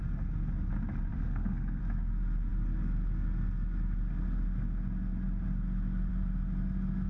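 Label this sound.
aircraft engine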